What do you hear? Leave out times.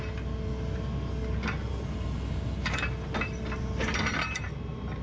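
Hitachi ZX140W-3 wheeled excavator's diesel engine running steadily with a hydraulic whine as the boom, stick and bucket are worked, and scattered sharp knocks from the arm and bucket.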